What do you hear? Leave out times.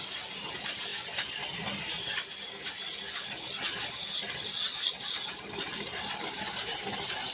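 Belt-driven wood lathe running with a steady mechanical rattle while a hand-held chisel cuts the spinning wooden spindle.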